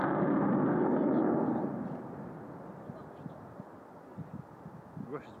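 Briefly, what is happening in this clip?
Loud jet noise from the Avro Vulcan's four Rolls-Royce Olympus turbojets as the bomber passes over.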